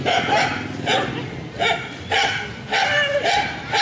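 Dogs barking and yelping in a string of short, sharp barks, about two a second.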